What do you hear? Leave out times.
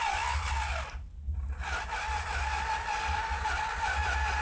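RC4WD Trail Finder 2 scale crawler's electric motor and gearbox whining. The whine wavers in pitch with the throttle and cuts out briefly several times as the truck stops and starts. Under it runs a low rumble.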